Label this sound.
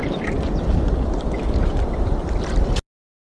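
wind and water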